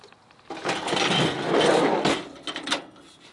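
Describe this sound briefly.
Camping gear being handled while a two-burner camp stove is set up.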